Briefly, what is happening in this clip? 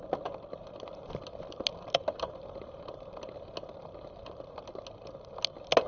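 Bicycle ride noise picked up by a bike-mounted camera.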